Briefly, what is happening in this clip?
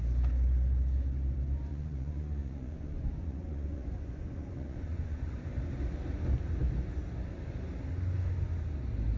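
A car driving slowly: low engine rumble and road noise, the engine note rising and falling as it moves along.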